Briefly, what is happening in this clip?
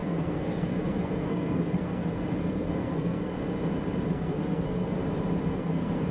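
1994 TMC RTS transit bus with a Detroit Diesel Series 50 engine and Allison VR-731 transmission, heard from inside the cabin while under way: a steady rumble with a constant whine over it. The transmission's lock-up is not engaging, which gives what the uploader calls a hybrid effect.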